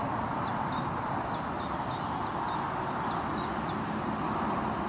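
A small bird singing a rapid series of short, high, down-slurred notes, about three a second, that stops about four seconds in, over a steady outdoor hiss.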